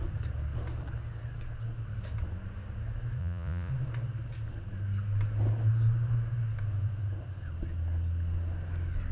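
Low, uneven rumble of handling and rubbing on a small body-worn camera's microphone while the wearer walks, with a few faint clicks.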